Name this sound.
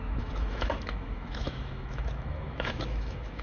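footsteps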